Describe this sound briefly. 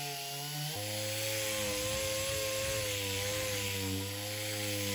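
A Dremel rotary tool grinding into the board's foam and fiberglass around the fin box.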